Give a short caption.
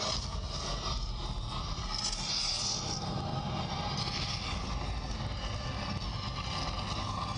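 A steady, loud rumbling drone with a hazy, sustained layer above it, from the soundtrack of a projection-mapping light show played over loudspeakers.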